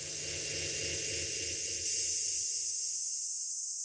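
A loud, steady, high-pitched hiss with a faint low hum beneath it. It swells in just before and cuts off abruptly just after the picture changes.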